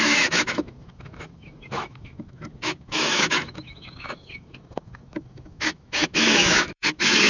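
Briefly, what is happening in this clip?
Cordless drill driving screws into wooden framing boards in several short bursts, with quiet handling between them.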